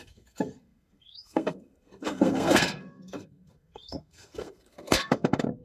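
Metal parts of a thresher being handled and shifted during reassembly: several scraping knocks and rattles, the loudest about two and a half seconds in. A bird gives a short rising chirp twice.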